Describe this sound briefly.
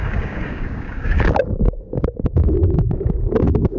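Choppy surf water sloshing and rushing around a waterproof camera, muffled, with many knocks against the housing.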